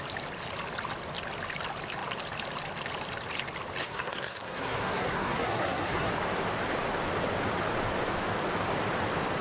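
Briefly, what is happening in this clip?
Water of the Kumečiai waterfall falling into its round stone well as a dense, steady rush.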